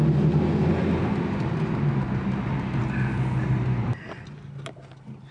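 Honda Civic Type R engine heard from inside the cabin, a loud, steady drone after hard acceleration that slowly eases off. About three and a half seconds in it drops sharply to a much quieter steady hum.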